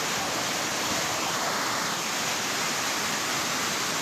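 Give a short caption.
Small spring-fed stream rushing and splashing down rock cascades: a steady, unbroken water rush.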